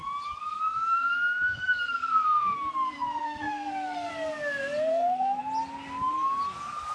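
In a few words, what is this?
siren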